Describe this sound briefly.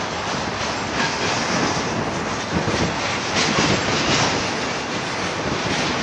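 Double-stack intermodal container cars of a BNSF freight train rolling past, descending a grade: a steady, loud rumble and hiss of steel wheels on the rails.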